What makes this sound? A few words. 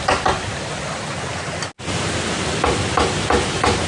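hammer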